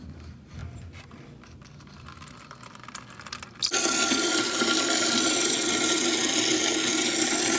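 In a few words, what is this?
running water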